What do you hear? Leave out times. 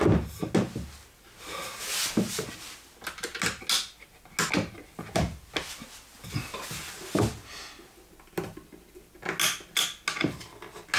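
Irregular knocks and clatter of wood and tools as a drill-press motor with its sanding disc is set into a wooden mount on a homemade disc sander, with a few stretches of scraping in between.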